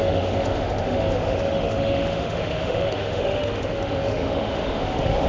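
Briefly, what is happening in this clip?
A steady engine drone holding one pitch.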